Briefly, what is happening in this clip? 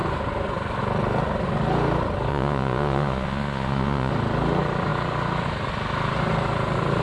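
Small minibike engine running hard in a race, its pitch rising and falling as the throttle opens and closes.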